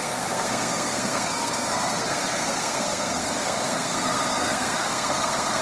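Eurocopter AS350-type light helicopter running on the ground, its turbine and main rotor turning at a steady, loud level without change.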